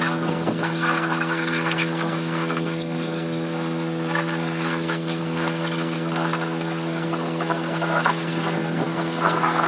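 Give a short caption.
Pressure washing: a water jet hisses against a truck, swelling and easing as the wand moves, over a steady engine drone.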